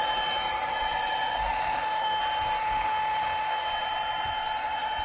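HO scale model train running on the layout: a steady whine of several held high tones over an even hiss.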